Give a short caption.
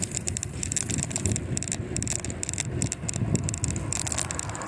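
Wind buffeting the microphone during a bicycle ride, over a low tyre rumble, with frequent small clicks and rattles from the bike.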